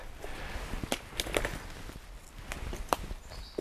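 Footsteps of boots scuffing and crunching on wet leaf litter and twigs as a man clambers up a steep, rubble-strewn woodland bank: a string of irregular short crackles and clicks.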